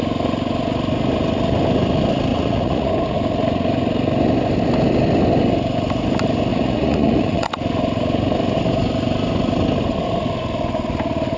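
Motorcycle engine running steadily as the bike is ridden slowly, with two sharp clicks about six and seven and a half seconds in. The clicks are likely part of an unexplained rattle that the rider cannot trace and doubts is coming from the bike.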